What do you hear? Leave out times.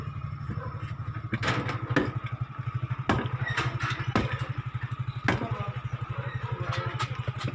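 An engine idling steadily, with sharp clicks and knocks of metal parts being handled scattered over it.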